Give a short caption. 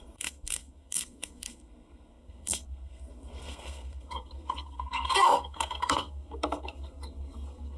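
Gloved hands handling a cut plastic bottle and a plastic cable tie: a run of sharp plastic clicks.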